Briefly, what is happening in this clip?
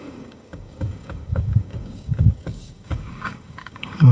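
Scattered small clicks and soft knocks of hands working a clip-on paddle shifter extension on an SRT steering wheel.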